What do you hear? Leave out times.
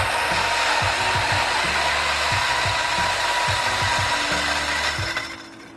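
DF83V flat-burr coffee grinder (83 mm burrs) grinding a single 18 g dose of beans at 800 RPM: a loud, steady crunching grind over the motor's whine.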